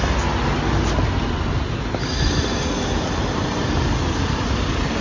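Street traffic noise: a steady low rumble with a car driving by on the road.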